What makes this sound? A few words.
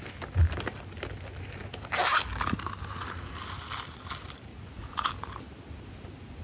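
zipper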